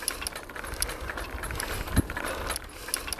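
Bicycle being ridden along a road: a steady rattle of the bike's parts with many small clicks over tyre and road noise, and a low thump near the start and another, louder one past halfway.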